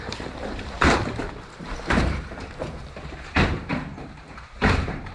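Slow, heavy footsteps over rubble and concrete as an airsoft player steps carefully into a derelict building: four separate thuds about a second or so apart over a low rumble.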